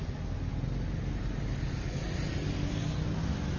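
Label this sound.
vehicle engine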